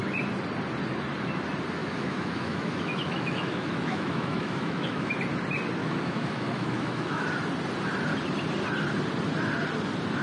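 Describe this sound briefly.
Outdoor ambience.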